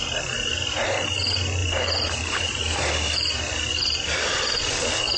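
Night insects, typical of crickets: a steady high trill with short, higher chirps repeating about once or twice a second, over intermittent soft rustling.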